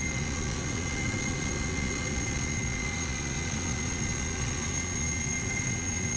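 Cabin noise of a Kamov Ka-226 coaxial-rotor helicopter running: a loud, steady drone of turbine and rotors with two steady high-pitched whines over it.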